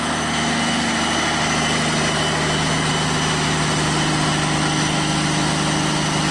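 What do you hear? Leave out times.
Small electric motor of a toy boat running steadily with a low hum and a faint high whine above it.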